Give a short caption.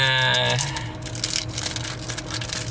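Steady low hum of a parked car's cabin with its systems running, carrying a couple of faint steady tones and scattered light clicks.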